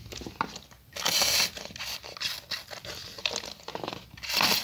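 Plastic bag crinkling and rustling as it is handled, with a louder rustle about a second in and a sharp crackle near the end.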